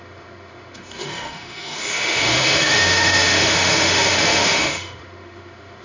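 CNC-converted Grizzly G0704 mill spindle on a VFD, stopping quickly at the start. After a short noise about one and a half seconds in, it spins up with a rising whine, runs steadily for about two seconds, then brakes to a fast stop: the VFD's braking resistor bringing the spindle down from high RPM.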